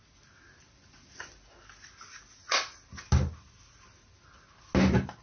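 Four sharp clicks and knocks of hard parts being fitted together by hand as a cordless angle grinder's head and housing are reassembled: two close together near the middle, two more about two seconds later.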